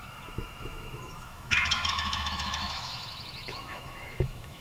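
A wild turkey gobbling once, a loud rattling call about one and a half seconds in that fades over the next second or so.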